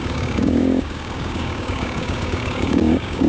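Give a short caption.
KTM 300 XC-W TPI two-stroke single-cylinder dirt bike engine being ridden on a trail, its revs rising and falling again and again in short bursts as the throttle is opened and rolled off.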